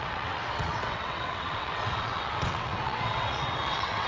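Echoing din of a large hall full of volleyball courts: steady crowd chatter with the smacks and bounces of volleyballs being hit, two sharper hits standing out about a second and two and a half seconds in.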